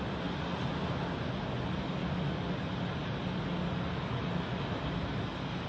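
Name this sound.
rain and wind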